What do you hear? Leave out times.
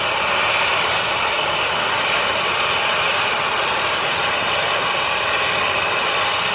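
Boeing 737-800's two CFM56-7B turbofan engines running at taxi idle as the airliner taxis slowly in.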